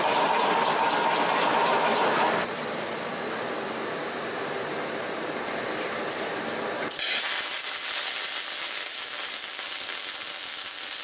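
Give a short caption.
Robotic arc welding on a Yaskawa Motoman cell.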